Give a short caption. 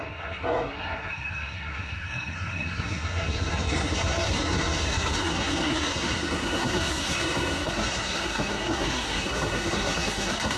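Railroad crossing warning bells ringing steadily.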